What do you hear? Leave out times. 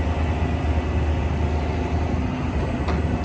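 John Deere 200D excavator's diesel engine running steadily as the boom, arm and bucket are worked hydraulically.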